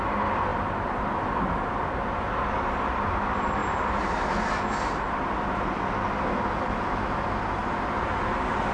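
Tram in motion, heard from inside the car: a steady running noise of wheels on rails.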